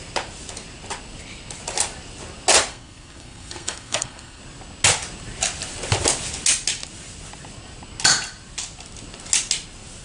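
Nerf foam-dart blasters handled and fired: a run of sharp plastic clicks and snaps at irregular intervals, the loudest about five and eight seconds in.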